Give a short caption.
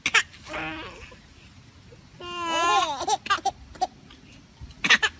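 Two babies laughing and babbling at each other in short, high-pitched laughs, with quiet gaps between them.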